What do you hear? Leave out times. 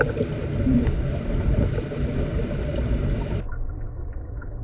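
Mountain stream water flowing over rocks, heard from under the surface: a muffled low rumble with scattered knocks and clicks.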